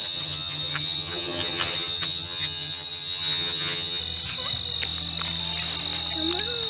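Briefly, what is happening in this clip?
Night insects, crickets by their sound, trilling in one steady high-pitched tone, with a low steady hum underneath.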